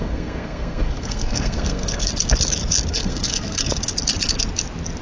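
Hooked speckled seatrout thrashing and splashing at the water's surface as it is hauled out on the line, a dense run of quick crackling splashes and rattles with one sharp smack about two seconds in.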